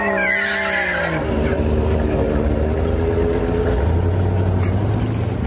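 A Toyota Supra and an Acura NSX revving at the drag-strip start line, engine pitch rising and falling, then launching hard and pulling away down the track, their engines running on steadily from about one and a half seconds in.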